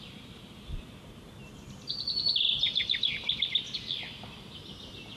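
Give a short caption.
Small round firework stars rattling as they are poured from a container onto a tray, over a steady high-pitched insect drone.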